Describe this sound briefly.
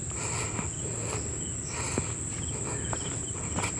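Insects trilling in one continuous, steady high-pitched tone.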